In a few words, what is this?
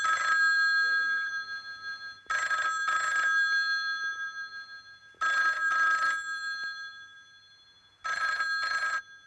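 telephone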